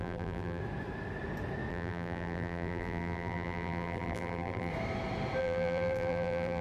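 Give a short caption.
Alstom C830 Circle Line train's traction motors whining, the pitch slowly rising as the train gathers speed, over a steady rumble from the wheels and track, heard from inside the car.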